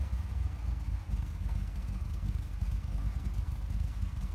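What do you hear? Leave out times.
A 1977 Corvette C3's L82 350 small-block V8 through Magnaflow straight-through mufflers with no catalytic converter, heard at the exhaust.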